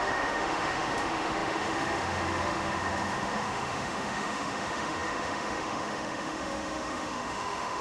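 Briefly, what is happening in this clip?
Motor traffic humming.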